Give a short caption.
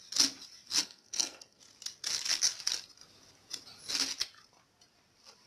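Kitchen knife cutting the rind off a whole pineapple: irregular short cutting strokes through the tough skin.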